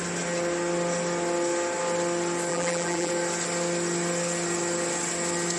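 Hydraulic metal baler running with a steady pitched hum from its pump and motor as it compacts a hopper load of metal turnings.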